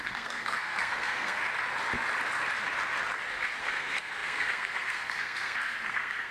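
Audience applauding, a dense patter of many hands clapping that starts abruptly and fades out near the end.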